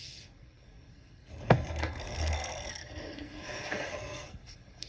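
Black Sharpie marker drawing on paper: a faint, intermittent scratching rub of the felt tip on the sheet, with one sharp tap a little under two seconds in.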